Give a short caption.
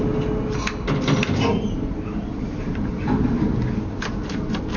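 Sharp clicks from the push buttons and relay controls of a 1990 Stahl relay-controlled traction elevator.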